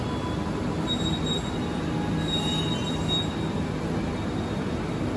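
A train running on steel rails: a steady rumble, with a faint high wheel squeal about a half to two and a half seconds in.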